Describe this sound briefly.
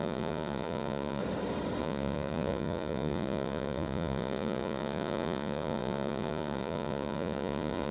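Diesel engine of a JCB 3DX backhoe loader running with a steady, unchanging drone.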